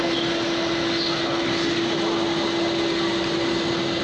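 Steady ambient noise with a constant low hum running through it, unchanging in level.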